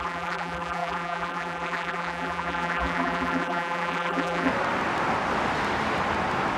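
Steady noise of road traffic passing, growing a little louder about two seconds in, with a faint engine hum in the middle.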